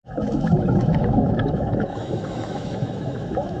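Water running in a steady rush with some gurgling.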